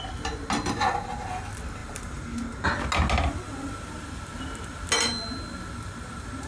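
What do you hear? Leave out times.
Metal kitchen tongs clacking and clinking against a plate and a frying pan as a gözleme is lifted into the pan and turned.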